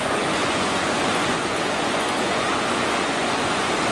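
Steady, even rushing roar of a Boeing 777-300ER jet airliner.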